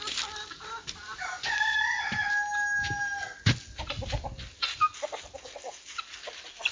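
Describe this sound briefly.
A rooster crowing.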